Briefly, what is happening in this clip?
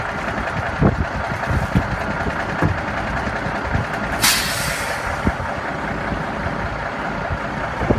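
Heavy trucks' diesel engines running steadily during a recovery.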